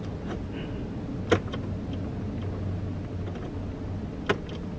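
Mouse buttons clicking: two distinct clicks about a second and a half and four and a half seconds in, with a few fainter ticks between them.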